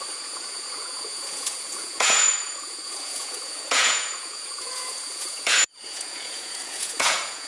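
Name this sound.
knocking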